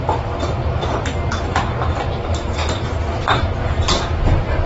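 A dog's teeth clicking and gnawing on a hanging hard chew toy: faint, irregular clicks, with one sharper click about three and a half seconds in.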